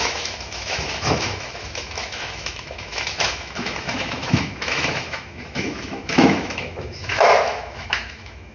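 Plastic-wrapped food packs rustling and knocking as they are handled and stacked into a refrigerator's freezer compartment. A louder thump comes about seven seconds in.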